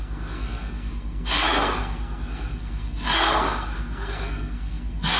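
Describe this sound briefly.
A man breathing hard from exertion.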